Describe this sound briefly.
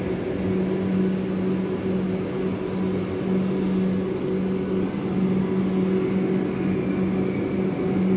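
Renfe Class 130 (Alvia) electric train humming steadily with one low electrical tone as it pulls out.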